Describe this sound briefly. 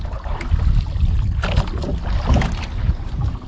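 Wind rumbling on the microphone and water sloshing against the hull of a small outrigger boat, with a few short splashy noises along the way.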